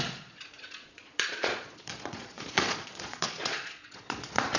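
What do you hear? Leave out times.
Plastic wrap and packing tape being torn off a cardboard box and the box pulled open: crinkling, ripping and rustling in irregular bursts with short pauses.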